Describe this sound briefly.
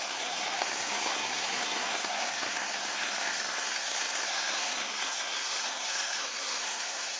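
Low-end corded electric drill driving a hole saw in a tube notcher, cutting a fish-mouth notch in steel tube.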